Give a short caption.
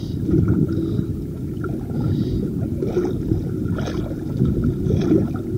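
Seaside ambience: water lapping against a rocky seawall, with wind rumbling on the microphone and small clicks from hands handling fishing line and a tiny fish.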